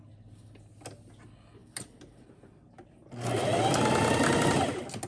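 Singer electric sewing machine stitching a short seam through folded fabric: one steady run of about a second and a half, starting about three seconds in, with a whine that rises as it gets up to speed. A few faint clicks of the fabric being positioned come before it.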